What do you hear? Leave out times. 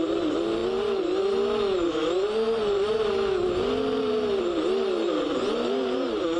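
FPV racing quadcopter's motors and propellers whining, heard close up from its onboard camera, the pitch rising and falling constantly with the throttle.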